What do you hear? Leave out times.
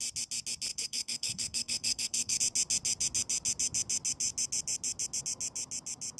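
Cicada call.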